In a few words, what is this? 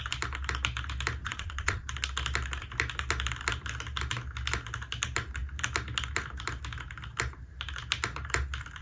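mechanical keyboard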